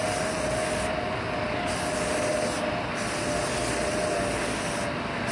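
Aerosol spray-paint can spraying in four bursts, each a second or two long, with short pauses between them.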